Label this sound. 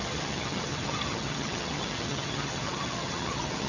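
bird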